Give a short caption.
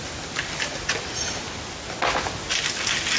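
Silicone pop-it fidget toys being set down and shuffled on a pile.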